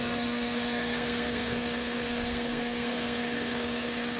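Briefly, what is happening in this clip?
Abene milling machine running a 1-inch fine roughing end mill through a metal block on a 100-thou roughing pass.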